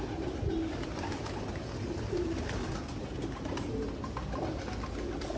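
A flock of domestic racing pigeons cooing, many low coos overlapping without a break, with a few sharp clicks among them.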